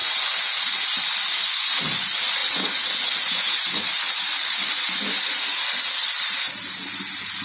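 Gourd strips sizzling loudly in hot oil in a frying pan as more are tipped in and stirred, with faint knocks of the stirring. The sizzle drops abruptly quieter about six and a half seconds in.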